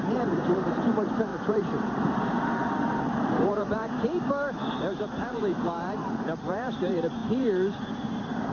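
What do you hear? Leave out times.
A male television commentator talking over steady stadium crowd noise.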